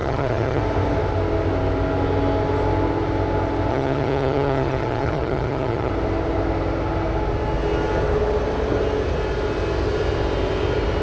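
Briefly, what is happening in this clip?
Doosan DX225LCA crawler excavator's diesel engine and hydraulics running steadily under load as it digs and swings.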